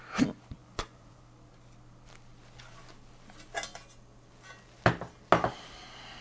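Thin sheet-metal cover of a computer power supply case being handled and set down on a wooden board: a knock about half a second in, then two louder metallic clanks near the end.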